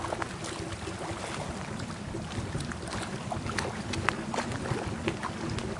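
Wind rumbling on the microphone, with scattered small clicks and ticks and a faint steady hum.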